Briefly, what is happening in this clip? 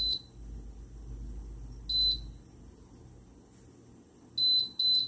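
Countertop air fryer oven's control panel beeping as its time button is pressed, one short high beep per press while the cooking time is stepped down.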